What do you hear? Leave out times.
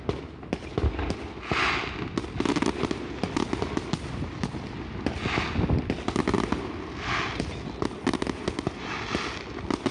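Fireworks display.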